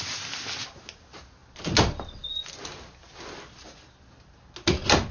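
Door with a lever handle being worked: light clicks and two solid knocks, one about two seconds in and a louder one about five seconds in, as the latch is turned and the door opened and shut.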